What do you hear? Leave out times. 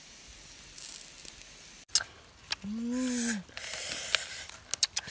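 Duck roasting on a wooden spit over hot embers: a faint steady sizzle and hiss with a few scattered crackles.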